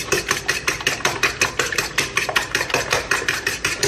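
Eggs being beaten in a bowl with a fork, the fork clicking rapidly against the side of the bowl at about eight strokes a second.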